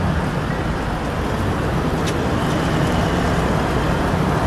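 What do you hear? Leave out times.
City street traffic: steady road noise.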